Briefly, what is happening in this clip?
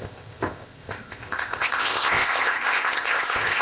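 Audience applauding.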